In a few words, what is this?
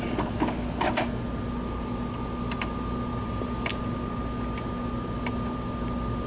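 stereo buttons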